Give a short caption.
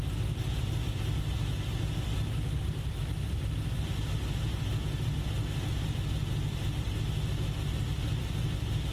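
GM LS V8 in a Holden VE Commodore idling with a VCM E5 camshaft, a cam described as having a very mellow, almost undetectable idle.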